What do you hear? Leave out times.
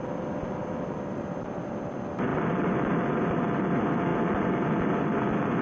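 Paramotor trike engine running steadily in flight, a droning hum mixed with wind rush, heard through a Bluetooth headset microphone that cuts off the high end.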